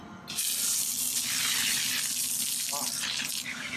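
Rinse water from a dump-station standpipe gushing into a flexible RV sewer hose to flush it out. It starts suddenly just over half a second in as a loud, steady hiss and eases a little near the end.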